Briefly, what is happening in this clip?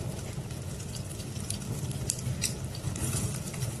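Wood fire crackling in a fireplace: irregular sharp snaps and pops over a steady low rumble.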